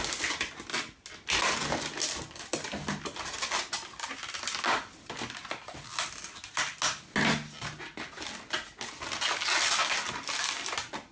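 Inflated latex modelling balloon (a 160 twisting balloon) squeaking and rubbing under the hands as it is twisted and bent into shape, with a few sharp clicks.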